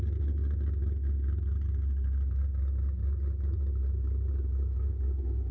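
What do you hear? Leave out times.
2009 Pontiac G8 GXP's 6.2-litre LS3 V8, fitted with an F35 camshaft, BBK headers and a Magnaflow muffler, idling through its exhaust.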